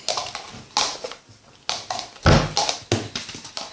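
A small plastic cup being handled and knocked, making about six sharp taps and clicks. The loudest is a heavier thump about two and a half seconds in.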